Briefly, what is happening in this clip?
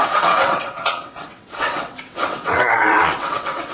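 A bare Sawzall blade held in a gloved hand sawing through a toilet closet bolt.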